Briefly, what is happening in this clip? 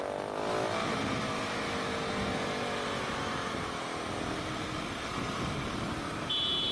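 Single-cylinder engine of a Husqvarna 701 supermoto with a Remus aftermarket exhaust, heard while riding over a steady haze of wind and road noise.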